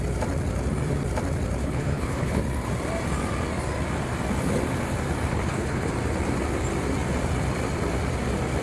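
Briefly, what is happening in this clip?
Motorcycle engines running in slow, bunched-up traffic: a steady low drone with no let-up.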